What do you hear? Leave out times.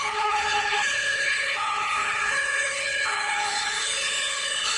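Several fire engines' two-tone sirens sound together, each alternating between a high and a low note at its own pitch and out of step with the others: a convoy on an emergency run.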